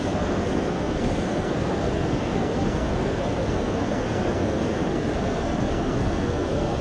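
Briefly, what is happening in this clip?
Steady rushing of a mountain river running high, an even wash of water noise with no breaks.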